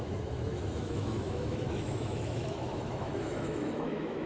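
Eizan Electric Railway electric train moving past close by, a steady rumble from its wheels on the rails; near the end the deepest part of the rumble drops away.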